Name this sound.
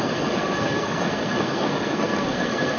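factory machinery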